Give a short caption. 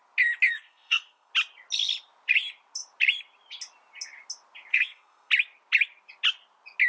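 California thrasher singing.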